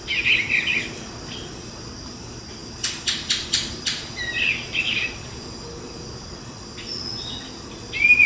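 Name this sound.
bluebird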